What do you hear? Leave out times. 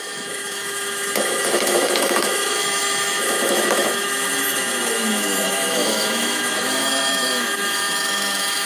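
Electric potter's wheel running with a steady motor whine of several fixed tones, under wet hands rubbing and pressing the spinning clay.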